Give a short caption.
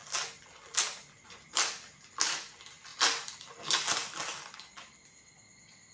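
Close-up crunching of a large, thin, crispy fried wafer being bitten and chewed: rapid sharp crackling snaps in bursts.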